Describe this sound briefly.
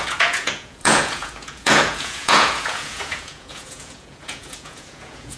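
Hammerstone striking a small flint core held on a stone anvil in bipolar knapping.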